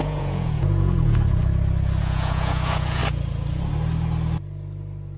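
Car engine running at low speed with a steady low hum, its pitch shifting a little about a second in, with a hiss over it for about a second in the middle. About four and a half seconds in it cuts abruptly to a quieter engine hum.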